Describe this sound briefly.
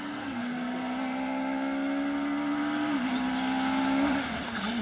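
Rally car engine accelerating hard and shifting up through the gears, its pitch climbing and dropping back at each shift.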